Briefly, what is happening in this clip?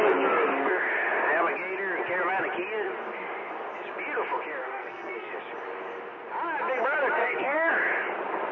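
CB radio receiver on channel 28 with thin, narrow-band sound.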